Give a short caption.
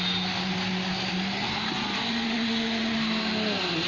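Concrete pump truck's diesel engine running at high revs.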